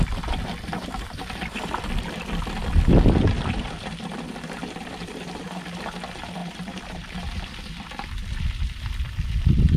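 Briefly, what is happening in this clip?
Water pouring in a steady stream out of a 5-gallon fuel can, modified with a larger opening and a big vent, and splashing onto dry grass. A few low rumbles come now and then.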